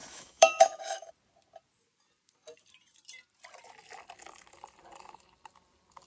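Liquid pouring briefly, then two sharp clinks of cookware about half a second in, ringing briefly. Faint handling sounds follow.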